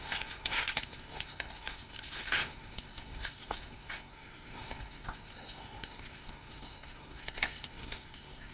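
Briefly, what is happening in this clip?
Trail-camera audio: a steady hiss with irregular scratching and clicking as a black bear climbs a tree and grips the monitoring station's frame.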